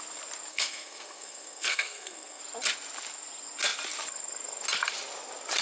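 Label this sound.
chopping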